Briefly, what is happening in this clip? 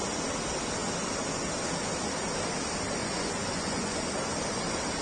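Steady rushing of a waterfall heard from across the valley, an even noise with no breaks, with a thin steady high insect drone over it.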